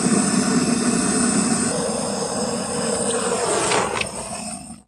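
Handheld gas torch flame hissing steadily as it lights charcoal in a chimney starter. The tone shifts slightly about two seconds in, and the sound cuts off suddenly near the end.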